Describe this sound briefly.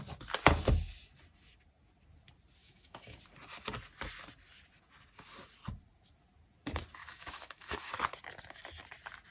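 Smartphone retail box being unpacked by hand: bursts of tearing, crinkling and rustling of packaging, with a few sharp knocks of cardboard being handled.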